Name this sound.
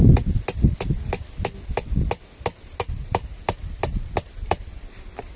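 knife chopping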